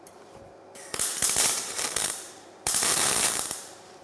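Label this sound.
welding arc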